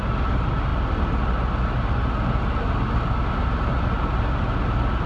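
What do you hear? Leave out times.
Helicopter in flight heard from inside the cabin: the steady, loud drone of rotor and engine, a deep throb under a steady high whine, unchanging throughout.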